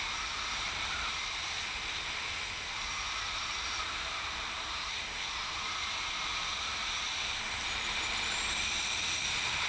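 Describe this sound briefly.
Steady wind rushing over a helmet camera's microphone during a descent under an open parachute, with a steady high whistle running through it and slow swells in loudness.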